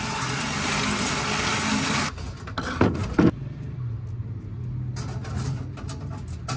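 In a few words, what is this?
electric drill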